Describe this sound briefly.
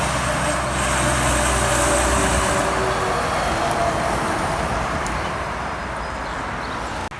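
Heavy diesel trucks and cars passing on a highway: engines droning under tyre noise, growing louder and fading as each vehicle goes by.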